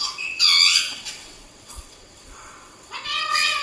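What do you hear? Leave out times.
High-pitched animal calls played from a video on a laptop's small speakers.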